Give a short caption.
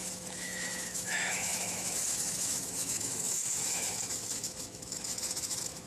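Dry rustling and crackling as the plastic toner waste bin is shaken out into a plastic bag to empty the toner dust.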